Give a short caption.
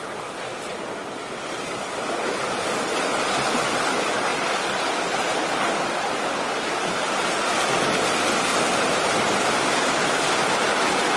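Sea waves washing.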